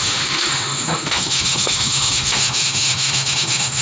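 Cloth rag rubbing oil into a finished wooden table leg: quick back-and-forth scratchy strokes that start about a second in, after a few separate light ticks.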